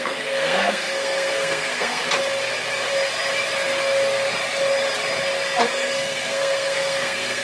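Upright vacuum cleaner running steadily with a high whine, held up in the air rather than on a floor. Two sharp knocks come through, at about two seconds in and near six seconds.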